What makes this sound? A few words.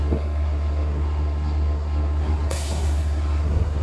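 passenger train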